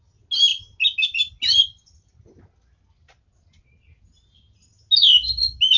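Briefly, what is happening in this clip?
Scaly thrush (anis macan) singing.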